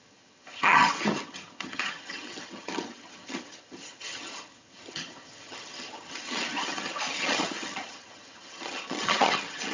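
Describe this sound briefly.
Bernese mountain dog puppy playing rough with a nylon laptop bag.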